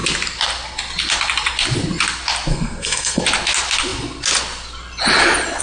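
Computer keyboard typing: a run of irregular, fairly quiet keystroke clicks as a word is typed out.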